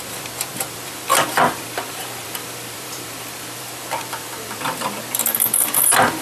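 Soldering iron pressing copper desoldering braid onto header-pin joints of a circuit board: scattered faint ticks and clicks, then a short burst of fine crackling about five seconds in as the rosin flux boils off under the hot tip.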